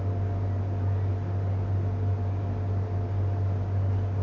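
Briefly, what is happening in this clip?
Steady low mechanical hum with a constant hiss over it.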